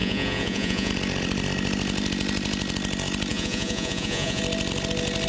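Two-stroke chainsaw engine running steadily. From about five seconds in, it revs up and down repeatedly.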